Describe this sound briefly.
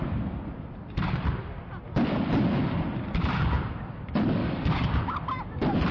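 Aerial firework shells bursting overhead in quick succession, about eight sharp booms, each trailing off in a rolling echo.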